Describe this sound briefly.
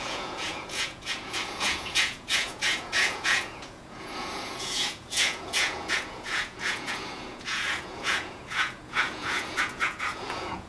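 A Tatara Masamune titanium safety razor scraping through stubble and lather in many short strokes.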